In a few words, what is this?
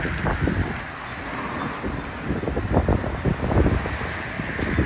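wind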